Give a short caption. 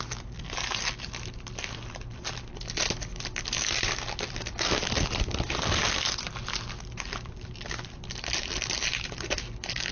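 Panini NBA Hoops trading-card pack wrappers being torn open and crinkled by hand, in irregular bursts of rustling crinkle one after another.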